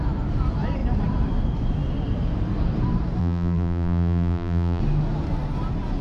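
City street ambience: a steady low rumble of traffic, with indistinct voices of people talking.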